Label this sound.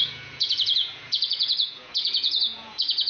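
shrike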